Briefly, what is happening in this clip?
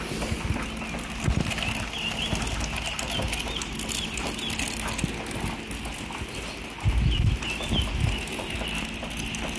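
Scattered footsteps and small knocks on a bare concrete floor.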